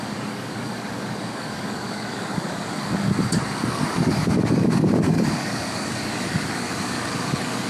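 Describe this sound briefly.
A steady low vehicle hum.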